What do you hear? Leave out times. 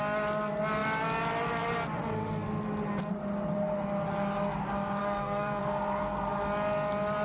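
Race car engine heard from inside the cockpit, running hard under racing load with a heavy low rumble.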